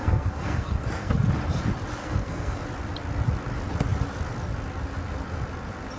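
Wind buffeting the microphone while riding a bicycle over asphalt, with the rolling of the tyres underneath and a few small clicks and rattles from the bike.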